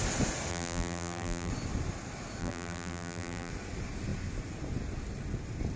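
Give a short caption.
Airbus A321neo jet with Pratt & Whitney geared turbofan engines passing low on final approach.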